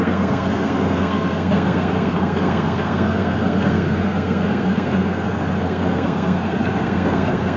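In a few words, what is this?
combine harvester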